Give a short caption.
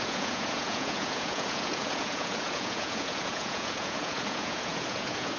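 Steady, unbroken hiss of rain and running water: rain falling, with muddy runoff floodwater pouring down an eroded hillside gully.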